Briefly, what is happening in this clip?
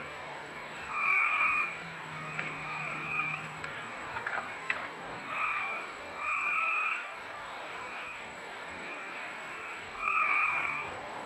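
Frogs calling.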